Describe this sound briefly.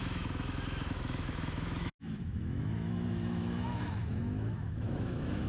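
Off-road vehicle engines running: a steady idle close by with engines revving up and down in the background.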